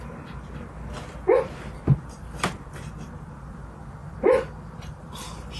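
A sleeping, dreaming dog giving two short barks in its sleep, about a second in and again near the end, the second louder. There is a faint knock between them.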